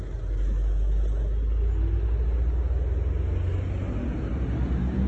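Road traffic on a city street: a loud low rumble that swells about half a second in, with a vehicle's engine note rising near the end.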